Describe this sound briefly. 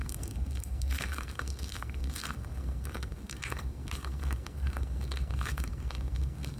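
Hands squeezing and kneading slime-filled rubber balloons, making faint, irregular crackles and crinkles.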